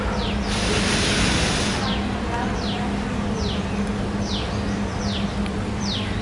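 A steady low buzz like a flying insect's, with short falling chirps repeated about once a second from about two seconds in. A high hiss runs through the first two seconds and then stops.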